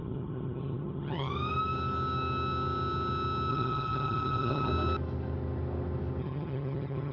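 Diesel commuter train horn giving one long blast, the departure signal: it slides up in pitch as it starts, holds a steady tone for about four seconds, then cuts off sharply. Under it the train's diesel engine drones steadily.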